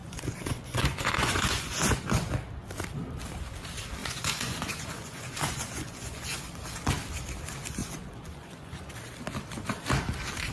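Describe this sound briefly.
A small knife slitting the plastic-film and newspaper wrapping of a parcel, with the wrap tearing and crinkling in irregular rustles and a few sharp ticks.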